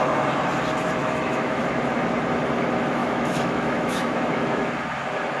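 Tree CNC knee mill running a program: its motors give a steady hum with faint steady tones as the table feeds along the Y axis. The sound eases off slightly near the end.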